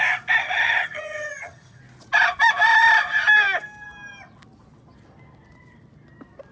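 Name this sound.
rooster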